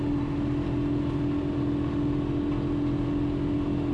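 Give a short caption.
John Deere 4066R compact tractor's diesel engine running steadily under load, driving a flail mower that chews through grass and brush. A loud, even hum that holds its pitch throughout.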